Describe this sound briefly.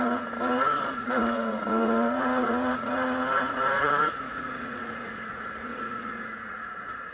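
Two-stroke Kawasaki KX motocross bike engine revving under throttle.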